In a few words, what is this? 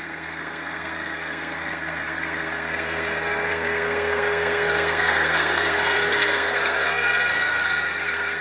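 tractor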